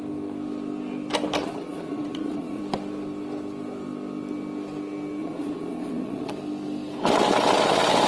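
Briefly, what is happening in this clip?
Sewing machine stitching at speed for free-motion embroidery with metallic thread. A short run, a brief stop.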